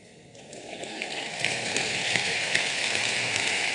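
Large audience applauding, the clapping swelling from about half a second in and then holding steady.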